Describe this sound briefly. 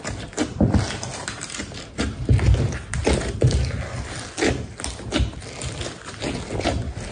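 Hands squishing and kneading glossy slime mixed with clay and foam beads: sticky crackling and crunching.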